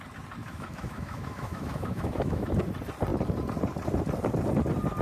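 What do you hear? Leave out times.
Narrow-gauge NGG16 Garratt steam locomotive working past with its train.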